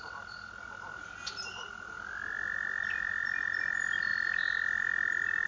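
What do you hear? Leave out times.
Frogs trilling.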